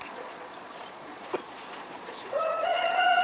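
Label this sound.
rooster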